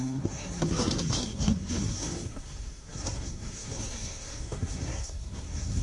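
Wind buffeting the microphone, a heavy steady rumble, over the low hum of a tractor engine running.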